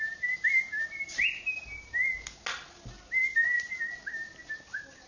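A man whistling a tune: a run of short, clear notes with a brief break about halfway, when a single sharp click is heard.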